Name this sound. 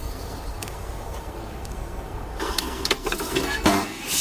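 mitre saw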